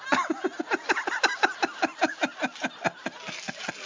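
A person's voice in a fast run of short, falling pulses, about seven a second, lasting around three seconds and starting about half a second in.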